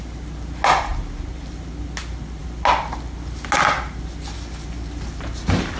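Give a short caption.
Kitchen knife cutting down onto a cutting board.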